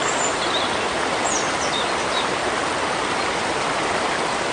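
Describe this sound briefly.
Swollen River Mersey in flood: a steady rush of fast-flowing water, with a few faint high chirps of small birds scattered through it.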